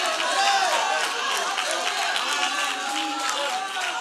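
Church congregation calling out praise, many voices overlapping at once with no single voice standing out.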